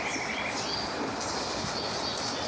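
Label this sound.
birds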